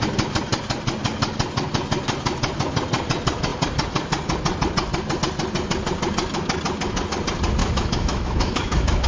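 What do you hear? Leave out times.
The engine of an early horseless carriage running with a steady, rapid, evenly spaced chugging beat.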